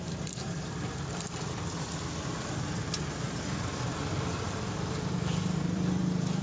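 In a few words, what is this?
tractor engine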